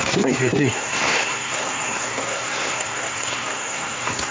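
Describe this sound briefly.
A steady, high-pitched insect drone runs throughout.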